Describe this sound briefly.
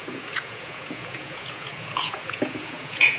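Close-up eating sounds: chewing of thin-sliced barbecued meat and chopsticks picking at the plate, heard as scattered short clicks over a low hiss.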